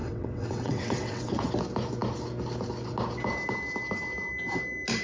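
A spoon clinking and scraping against a bowl while stirring thick icing, in a run of quick taps, then a single sharp knock near the end.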